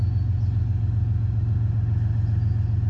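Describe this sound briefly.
Freight train rolling past, a loaded gravel train led by an Iowa Interstate diesel locomotive, making a loud, steady low rumble.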